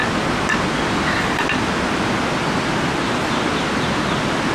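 Wooden parts of a folding camp chair frame clicking and knocking together as the legs and crossbars are fitted. There are a few light clicks, then a sharper double knock about one and a half seconds in, over a steady outdoor hiss.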